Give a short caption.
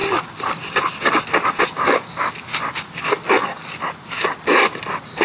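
A bulldog panting hard in short irregular breaths while nosing and mouthing a plastic frisbee flat on concrete, with scuffs of the frisbee against the ground.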